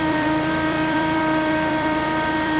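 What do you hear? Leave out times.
A steady engine hum made of several held tones, some of which shift slightly in pitch or drop in and out.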